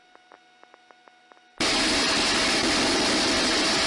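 Helicopter rotor, engine and wind noise heard through a crew member's voice-activated intercom headset mic. It cuts off sharply at the start, leaving low hum and faint rapid clicks, then comes back loud and abrupt a little under two seconds in as the mic opens again.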